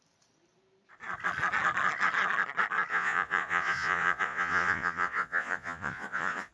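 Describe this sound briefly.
Several white domestic ducks feeding noisily at a bowl of water and sweet corn.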